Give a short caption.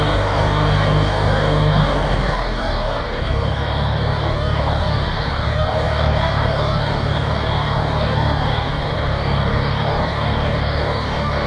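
John Deere 1020 tractor's three-cylinder engine running steadily under load as it drags a box blade along a gravel driveway.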